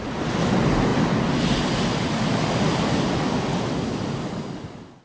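Rough sea: waves breaking and surf rushing in a steady roar of white water, swelling up at the start and fading away near the end.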